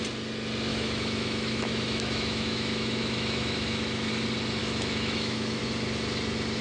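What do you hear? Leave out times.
Cordless drill spinning a rag-wrapped cleaning brush in a diesel injector-cup bore.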